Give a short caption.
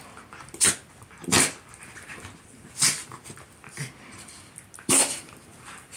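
Two small dogs play-fighting.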